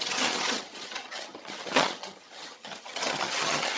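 Crumpled brown kraft packing paper rustling and crinkling as a hand rummages through it, with a sharper crackle about two seconds in.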